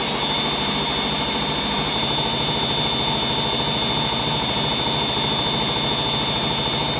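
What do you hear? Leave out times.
Currys Essentials C510WM14 front-loading washing machine on spin with its drum empty.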